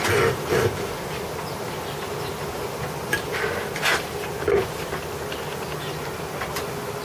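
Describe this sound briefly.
Chip-carving knife cutting into wood: a few short scraping cuts and clicks.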